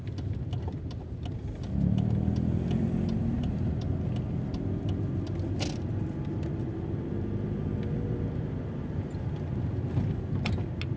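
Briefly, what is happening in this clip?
Mercedes-Benz car's engine and road noise heard from inside the cabin while driving.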